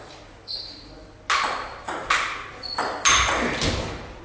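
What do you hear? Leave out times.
Table tennis rallies.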